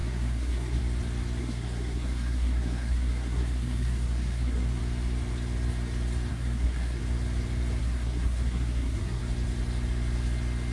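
Steady low mechanical hum, a constant drone of several tones that does not change.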